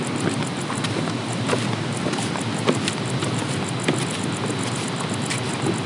Neringos sav., Lithuania - On the Way to the Beach
Recordist: Raimonda Diskaitė
Description: On the way to the beach on the dunes. The recorder was placed on a wooden path. Grasshoppers, waves and tourists passing by. Recorded with ZOOM H2N Handy Recorder.
July 2016